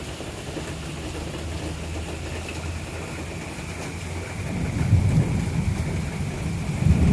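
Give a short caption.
Steady rain falling.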